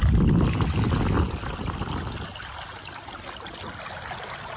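Water rushing and trickling along the hull of a Hobie 16 catamaran moving over shallow water. A loud low rumble fills the first second and a half, then the water settles to a quieter steady rush.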